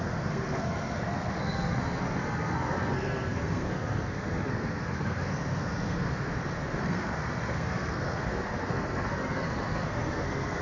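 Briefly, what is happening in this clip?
Road traffic moving through a flooded street: a steady mix of motorcycle and car engines and tyres running through standing water.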